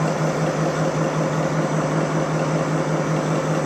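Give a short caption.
Napkin paper folding machine running steadily: a constant hum with a fast, even mechanical clatter from its folding mechanism.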